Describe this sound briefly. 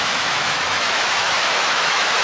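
A steady, even hiss of noise that slowly grows louder.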